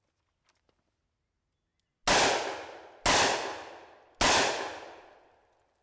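Three shots from a 2½-inch Smith & Wesson Combat Magnum revolver firing full-power 158-grain .357 Magnum loads double action in a failure drill. Two shots come about a second apart and the third follows a little later, each with a short echo dying away behind it.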